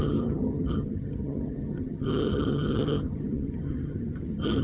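A person sniffing through the nose at an opened jar of mint toothpaste tablets: a few faint sniffs, the longest a little over two seconds in.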